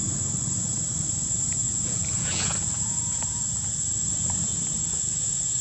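Steady high-pitched drone of insects such as cicadas or crickets, over a low rumble. A short, higher chirp or squeak stands out about two and a half seconds in, with a few faint ticks.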